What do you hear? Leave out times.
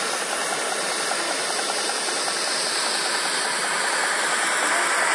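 Steady hiss of a small gas burner flame heating a homemade Stirling engine, with the engine's rapid mechanical ticking running underneath.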